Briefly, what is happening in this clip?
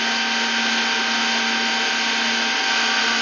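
Home-made CNC mill running a chamber-fluting program, its axis motors whining in several steady tones over a low hum, as the cutter scrapes a flute in the rifle barrel's chamber a thousandth per pass.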